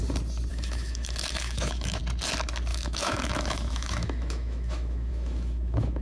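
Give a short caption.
A baseball card pack's wrapper being torn open and crinkled in the hands.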